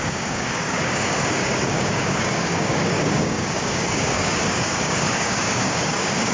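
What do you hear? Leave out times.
Floodwater pouring over canal lock gates, a loud continuous rush of water with some wind on the microphone.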